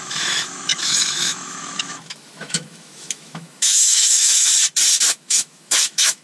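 Carbide turning tool cutting the spinning wood-and-resin blank on a wood lathe, with a steady hiss of the cut for about two seconds before it stops. After that come a few scattered clicks, then a loud hissing burst of nearly a second about three and a half seconds in, and four or five short loud hissing bursts after it.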